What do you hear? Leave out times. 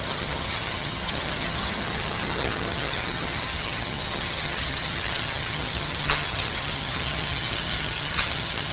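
Hoes and rakes scraping and dragging through wet concrete, with a few sharp knocks of the tools, over steady road traffic.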